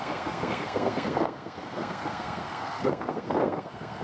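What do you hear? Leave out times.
Crane truck's Caterpillar 3126 diesel engine running steadily to drive the hydraulic articulating crane as its boom folds down, with gusty wind noise on the microphone.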